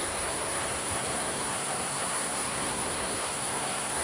投68鄉道, 埔里鎮桃米里 - Sound of streams and insects
Stream, Sound of insects, Traffic Sound
Zoom H2n MS+XY